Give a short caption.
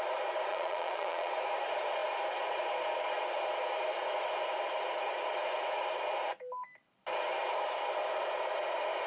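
Steady hiss of static from a radio transceiver's speaker, the receiver open on a channel with no clear speech.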